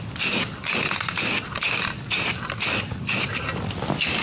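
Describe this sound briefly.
Aerosol spray paint can hissing as black paint is sprayed onto an engine block.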